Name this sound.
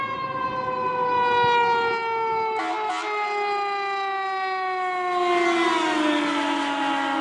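siren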